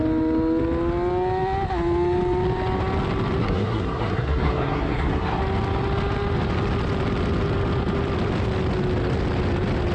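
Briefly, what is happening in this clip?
Race motorcycle engine running hard at high revs, heard from a camera mounted on the bike, over a steady rush of wind. The pitch climbs and eases as the bike accelerates and slows.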